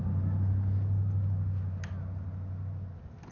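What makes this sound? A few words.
vehicle, door cables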